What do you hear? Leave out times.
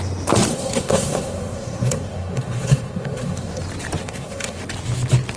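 Storm-broken birch branches and logs being handled and thrown, knocking and clattering.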